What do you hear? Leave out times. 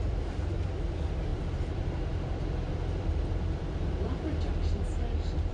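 Steady low rumble of a double-decker bus's engine and running gear, heard from inside the upper deck while the bus drives along.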